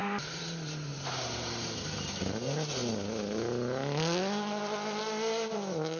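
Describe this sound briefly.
Rally car engines revving hard as the cars race past one after another, the pitch climbing and dropping again and again through gear changes and lifts for corners. The sound breaks off abruptly several times as one car gives way to the next.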